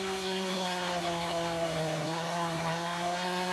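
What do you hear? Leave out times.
Echo CS-590 two-stroke chainsaw idling.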